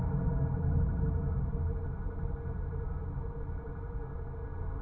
Metallic Bridge - Geofon recording - 1800-255 Lisboa, Portugal - Metallic Bridge - Geofon recording
Geofon recording of a pedestrian metallic bridge, over a busy highway. Recorded with a zoom H5 and a LOM Geofon.
Área Metropolitana de Lisboa, Portugal, October 2020